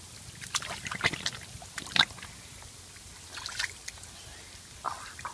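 Irregular splashes and sloshes of shallow muddy water stirred by bare feet and hands wading through it, the loudest about two seconds in.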